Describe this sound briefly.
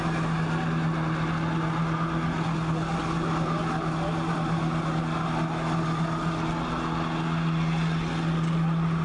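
Jet ski engine running hard at a steady pitch, driving a flyboard's water jets through its hose, over a hiss of spray.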